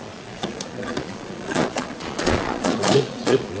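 Plastic cover flaps of a Juwel Vision 180 aquarium lid being set down and clicked into place: a run of sharp plastic clicks and knocks, most of them in the second half.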